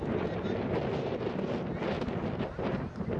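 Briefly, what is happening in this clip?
Wind buffeting the microphone over a crowd of spectators chattering and calling out as a penalty kick is about to be taken.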